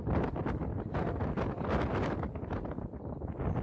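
Strong, gusty wind blowing across the microphone: a loud, low rumble that rises and falls with the gusts.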